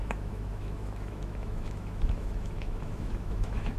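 A black cat grooming itself: its tongue licking its fur in a run of small, soft wet clicks, over a steady low hum.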